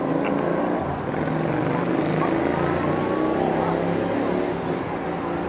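City street traffic: vehicle engines running and passing, a steady mix of engine hum with no sudden sounds.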